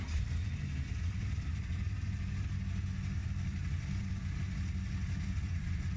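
BMW M60B44 hybrid V8 (a 4.4-litre build on an M60 base) idling steadily and loudly just after being push-button started from cold, heard from inside the stripped-out cabin.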